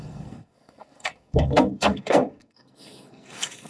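A steady background rush that cuts off abruptly under half a second in, then a quick cluster of four or five loud knocks and thumps about one and a half seconds in, with a fainter knock near the end.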